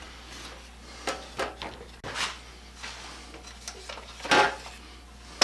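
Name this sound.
hand saw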